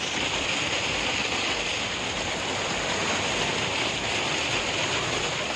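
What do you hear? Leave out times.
Waterfall rushing over rocks: a steady, loud noise of falling water.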